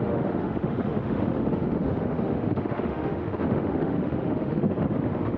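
Wind rushing steadily over the microphone of a moving motorcycle, with the bike's engine running underneath.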